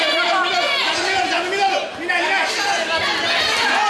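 Several men shouting over one another in a large hall, the raised voices of ringside cornermen and spectators calling out during a kickboxing exchange.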